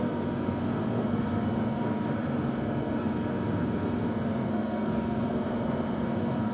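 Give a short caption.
Dörries Scharmann CNC floor boring and milling machine running as its large T-slotted rotary table turns slowly.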